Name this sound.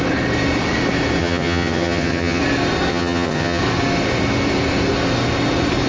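machining centre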